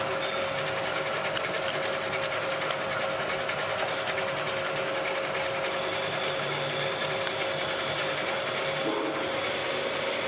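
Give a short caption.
Pistachio slicing machine running steadily: a dense, continuous mechanical clatter with a steady hum over it and an occasional light knock.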